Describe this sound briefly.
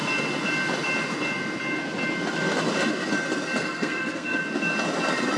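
Metra stainless-steel bilevel passenger cars rolling past at close range as the outbound train pulls away, wheels clacking over the rails, with steady high tones throughout.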